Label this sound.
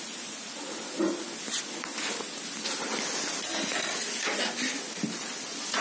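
taps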